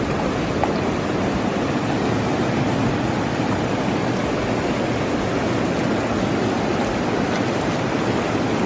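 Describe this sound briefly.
Steady rushing of a swollen, muddy river in flood.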